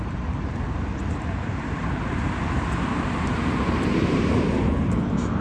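A passing vehicle: a low rumble and wash of noise that swells to a peak about three and a half to four and a half seconds in and then fades.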